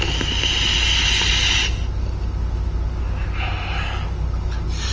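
A person taking a long drag on a smoke: a hissing inhale lasting about two seconds, then a shorter, softer breath out a couple of seconds later.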